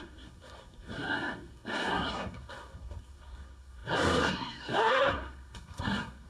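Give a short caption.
Purebred Spanish horses neighing and whinnying: about six separate calls of varying length.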